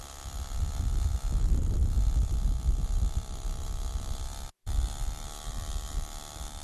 Greece: Naxos: Scooter ride up the hill/ Mit dem Roller den Berg hoch